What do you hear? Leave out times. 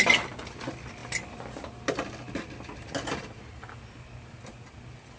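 Metal clinking and knocking as the steel mounting plate of a seat-belt buckle stalk is bent and fitted back in place.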